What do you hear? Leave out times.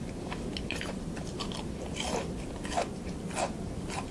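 A person chewing a crisp fried breaded morsel with the mouth close to the microphone: wet chewing broken by many small, irregular crunches.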